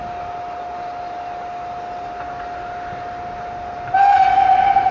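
Distant steam locomotive whistle holding one steady note. About four seconds in it sounds suddenly much louder and fuller on the same pitch.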